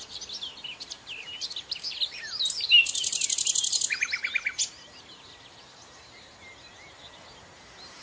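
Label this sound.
songbird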